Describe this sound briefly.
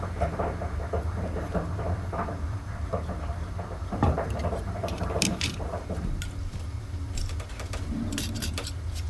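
Scattered light clicks, taps and rustles from handling the circuit board of a 1975 Casio Personal Mini calculator and its metal keypad contact sheet, over a steady low hum.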